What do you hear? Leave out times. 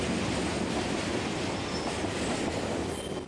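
Freight train wagons rolling past close by, a steady loud rattle of wheels running over the rails.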